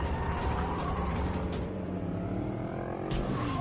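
Motor vehicle engine running, its pitch climbing over the last second or so as it revs up, loudest just at the end.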